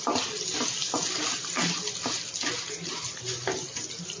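Mustard seeds, chana dal and urad dal sizzling in hot oil in a kadai as a tempering: a steady hiss with frequent sharp pops, while a wooden spatula stirs them.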